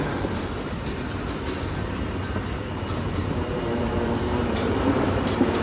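Steady low rumble and hum of airport terminal background noise, with one short click near the end.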